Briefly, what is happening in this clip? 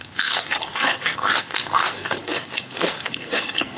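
Close-miked chewing of a handful of rice with dal and masala brinjal: wet mouth clicks and crackles that keep up steadily.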